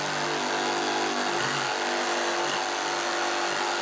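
Makita DJV184 18 V cordless jigsaw running steadily, its blade cutting a tight curve through a wooden board with the orbital (pendulum) action set to 3, its steepest blade angle.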